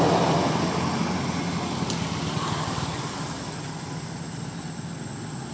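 A motor vehicle's engine passing by, loudest at the start and fading away over the first three seconds, leaving a faint steady hum.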